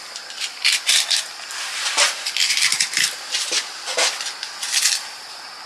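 Dexter fillet knife cutting along the back of a kingfish: a series of short, scratchy strokes through skin and flesh at uneven intervals, with quiet gaps between them.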